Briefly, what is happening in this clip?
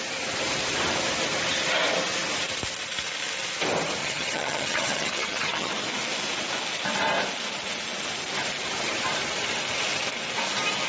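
Steady crackling hiss of welding arcs on a double-torch scaffolding-tube seam welding machine, with a few brief metal knocks.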